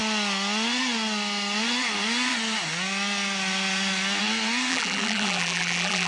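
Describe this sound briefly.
Two-stroke chainsaw at full throttle, cutting through a large tree trunk.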